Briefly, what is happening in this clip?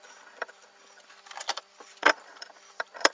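Light metallic clicks and clinks of a steel washer, nut and adjustable spanner handled against a steel circular saw blade.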